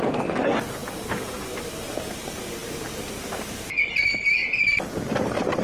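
Crowd shuffle, then a steady hiss of released air from a stopped commuter train for about three seconds. A few short, shrill whistle-like blasts follow, then the bustle of passengers crowding on board.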